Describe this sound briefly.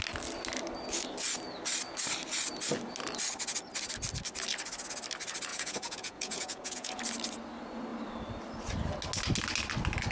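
Aerosol spray paint can hissing in repeated bursts, a few longer sprays among many short puffs, as metal parts are coated with primer and red paint.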